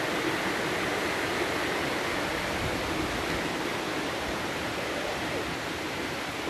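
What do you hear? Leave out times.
Steady rush of a mountain stream cascading over granite rock.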